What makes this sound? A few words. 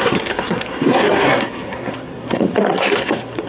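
plastic bag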